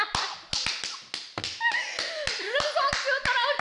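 Hand claps from a laughing person: about fifteen sharp, uneven claps, roughly four a second, over laughing voices.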